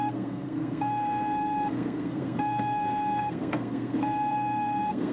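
A warship's alarm sounding in repeated blasts of a steady buzzing tone, each just under a second long with a short pause between, over a continuous low hum. It is the brace-for-shock warning as the ship enters a minefield.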